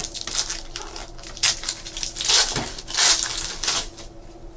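Foil wrapper of a trading card pack being torn open and crinkled, with a few louder crackles in the middle, dying away near the end.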